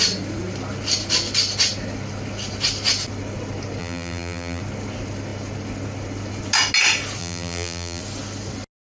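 Lemon rind scraped across a handheld metal grater in three short runs of quick strokes, then a louder metal clatter against the pan about six and a half seconds in, all over a low steady hum. The sound cuts out just before the end.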